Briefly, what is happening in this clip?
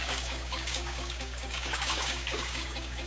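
Water trickling and splashing in an aquaponics fish tank: the inflow pipe pouring into the water and large fish breaking the surface in short splashes, over a steady low hum.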